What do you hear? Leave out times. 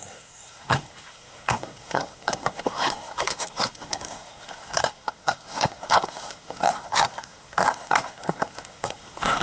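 Hammer driving nails into vinyl J-channel and siding.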